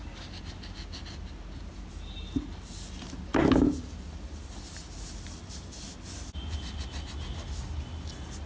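A glue stick rubbed over kraft paper, with the dry scraping and crinkling of paper being pressed and folded by gloved hands. A single sharp knock about three and a half seconds in, the loudest sound, like something set down or tapped on the table.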